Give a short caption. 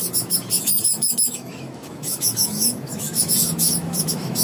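Small parrots chirping.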